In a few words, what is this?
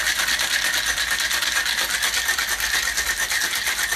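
cocktail shaker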